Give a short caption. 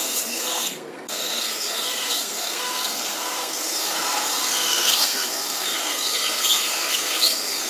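Handheld circular saw cutting along the edge of a thick Cẩm Lai rosewood slab, its whine wavering in pitch as the blade works through the wood.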